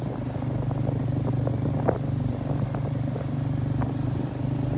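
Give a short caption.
Motorbike engine running steadily while riding.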